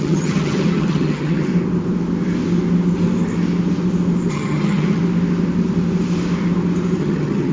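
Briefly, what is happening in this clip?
A steady low machine hum with a few faint scattered ticks over it.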